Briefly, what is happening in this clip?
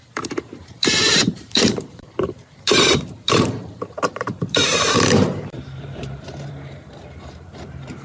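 Cordless drill driving screws into a particleboard cabinet in short runs.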